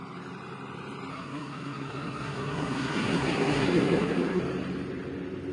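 A motor vehicle passing on the road. Its engine and tyre noise build up, are loudest about three and a half seconds in, then fade as it goes by.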